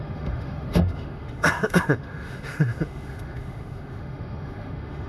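Car engine idling, heard from inside the cabin as a steady low rumble. A few brief sharp knocks and clatters come in the first three seconds.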